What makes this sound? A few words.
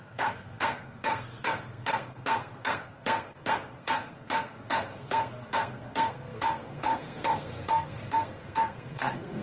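hammer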